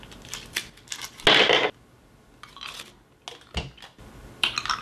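Small objects handled by hand: scattered light clicks and rustles, with one louder short rasp about one and a half seconds in and a little cluster of clicks near the end.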